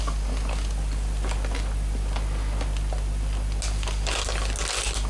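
Snack packaging crinkling: a low steady room hum with a few faint ticks, then crackly rustling near the end.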